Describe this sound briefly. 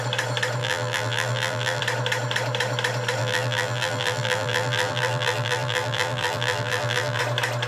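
Homemade belt-driven high-pressure air (HPA) compressor running under load, a steady fast mechanical clatter over a constant hum, as it pumps air up to high pressure.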